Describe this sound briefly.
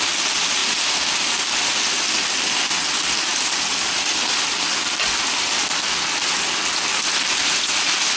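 Marinated pork belly slices sizzling in a cast-iron skillet with a steady hiss.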